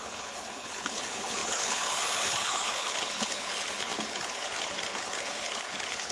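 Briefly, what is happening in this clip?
Märklin H0 model ÖBB class 1118 electric locomotive, fitted with a high-performance motor and ball bearings, running with a train of TEE passenger cars on metal track: motor hum and wheels rattling over the rail joints.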